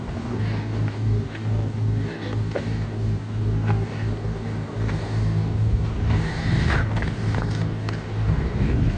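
An engine running steadily with a low, even hum that dips briefly near the end, with scattered clicks and rustles over it.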